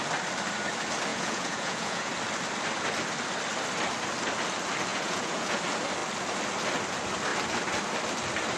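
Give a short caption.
Steady rain falling after a thunderstorm with hail, with scattered sharper ticks of nearby drops.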